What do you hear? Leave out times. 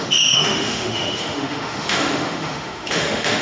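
Celluloid-type table tennis ball bouncing and clicking on the table and paddles: several sharp pings and taps at irregular intervals.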